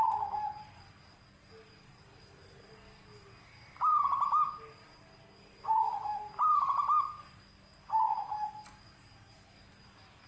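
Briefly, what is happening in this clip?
Caged yellow-vented bulbul calling: about a dozen short falling notes, many in quick pairs.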